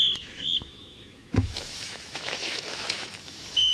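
A referee's whistle: three short blasts in the first second, then one longer blast near the end. A dull thump about one and a half seconds in.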